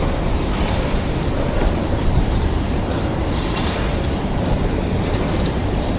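Steady wind rush on the microphone and road noise from a moving bike ride, with no engine tone, and one sharp click near the end.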